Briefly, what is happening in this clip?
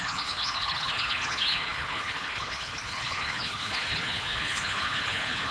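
Steam train approaching in the distance, its sound growing slowly louder, with birds singing over it.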